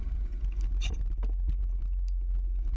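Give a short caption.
Steady low rumble of wind and ride vibration picked up by a handlebar-mounted GoPro Hero 3 as a bicycle rolls over pavement. Scattered knocks and rattles come from bumps in the surface.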